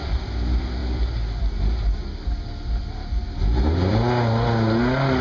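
Lifted Toyota pickup truck's engine running at low revs as it crawls through a deep dirt rut, then revving up about three seconds in, its pitch rising and wavering as the driver works the throttle.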